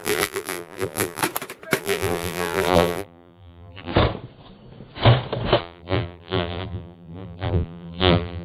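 A quick run of sharp, irregular knocks and clatters on stone paving, then, after an abrupt cut about three seconds in, a slower string of duller knocks.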